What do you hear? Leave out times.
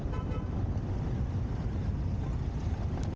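Auto-rickshaw engine and city traffic noise heard from inside the open passenger cabin.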